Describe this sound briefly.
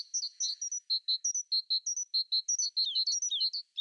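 Small songbirds singing.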